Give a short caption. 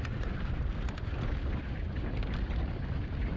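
Wind buffeting a bike-mounted camera's microphone as a mountain bike rolls fast over dry dirt singletrack, a constant heavy rumble. Short clicks and rattles from the bike and tyres on loose ground come through now and then.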